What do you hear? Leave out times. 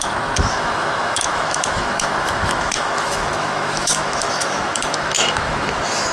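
Irregular small metallic clicks and taps as a socket and carburetor jets are handled against the aluminium carburetor body, over a steady background hiss.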